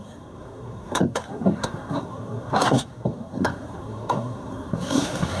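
Irregular clicks, knocks and scrapes from a hand working at the pipe fitting and supply hose on top of a water heater, with a brief hiss near the end.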